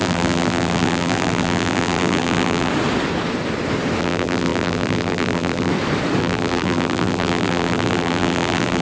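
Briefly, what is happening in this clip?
Steady rush of river water running over rock cascades.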